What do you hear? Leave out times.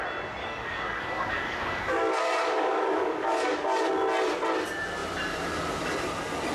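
Amtrak Pacific Surfliner passenger train sounding its horn as it approaches and passes a grade crossing.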